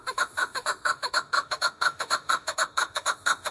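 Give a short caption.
Chukar partridge calling.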